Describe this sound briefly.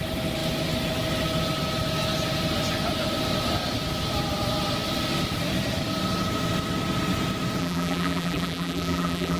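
Helicopter in flight heard from inside the cabin: a steady, loud engine and rotor drone with a constant high whine over a low rumble.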